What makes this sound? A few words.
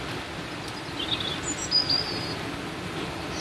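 bird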